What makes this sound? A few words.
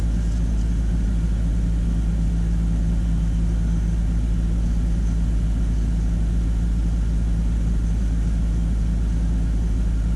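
truck engine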